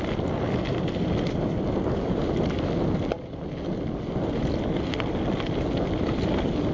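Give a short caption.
Wind buffeting the microphone of a mountain bike's action camera on a fast singletrack descent. Mountain bike tyres rumble over loose dirt and gravel throughout, with frequent small clicks and rattles from the bike.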